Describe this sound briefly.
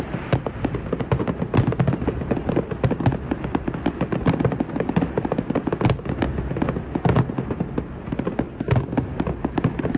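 Large aerial fireworks display: many shells bursting in quick succession, a dense barrage of bangs that goes on without a pause.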